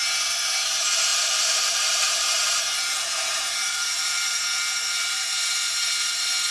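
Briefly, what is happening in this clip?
Metal-cutting band saw blade cutting lengthwise through a steel block, a steady high, hissing cut.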